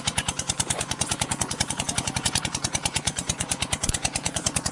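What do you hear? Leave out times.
Kubota ZT180 single-cylinder diesel engine running with a rapid, even exhaust beat.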